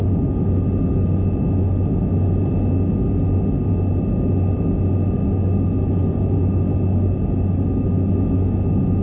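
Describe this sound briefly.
Steady cabin noise inside a CRJ200 regional jet on approach: the rush of airflow with a low drone and a thin steady whine from its rear-mounted GE CF34 turbofan engines.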